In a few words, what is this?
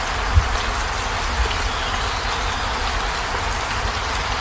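background noise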